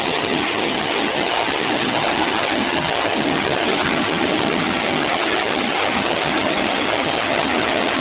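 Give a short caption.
Waterfall cascading over rock ledges into a pool, a steady noise of falling water.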